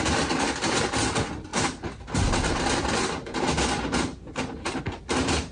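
Paper target card and crumpled aluminium foil rustling and crinkling under gloved fingers: a run of irregular crackles and scrapes that stops near the end.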